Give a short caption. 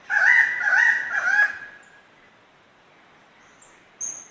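Superb lyrebird calling.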